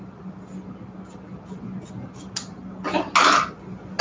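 Small thread snips cutting fabric thread tails: a run of faint, quick snips in the first three seconds, then a louder sound near the end as the snips are set down on the cutting mat.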